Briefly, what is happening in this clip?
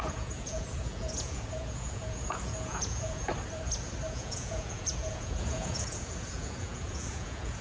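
Occasional sharp knocks and clatter of camp gear being handled at a folding table.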